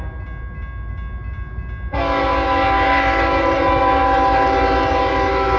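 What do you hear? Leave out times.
Freight diesel locomotive air horns.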